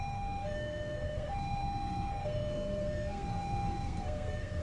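Railway level-crossing warning alarm sounding its two-tone signal, alternating between a higher and a lower tone about once a second, which warns that a train is approaching. Low traffic rumble underneath.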